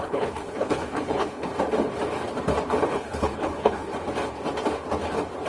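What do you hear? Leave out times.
LG front-loading washing machine's drum tumbling a load of laundry in a lot of water: wet clothes splashing and water sloshing, with many small irregular thuds. It comes in suddenly out of quiet and runs as one long tumble.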